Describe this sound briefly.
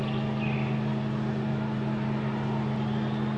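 A large engine runs steadily with a constant low hum that holds the same pitch throughout.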